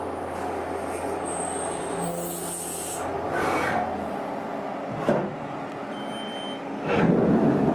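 CNC milling machine spindle running as the drill finishes a hole through a metal paintball marker body, cutting dry without coolant, with a steady hum and a high whine. The spindle stops about halfway through. A few knocks and a short louder clatter follow.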